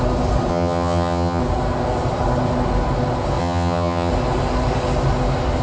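ER2 electric multiple unit train running at speed, heard from inside the carriage: a steady low rumble of the wheels on the rails with a steady hum of several held tones over it.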